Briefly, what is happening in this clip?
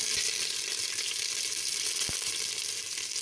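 Garlic and onion sizzling steadily as they sauté in hot oil in a stainless steel pot, with a few light knocks.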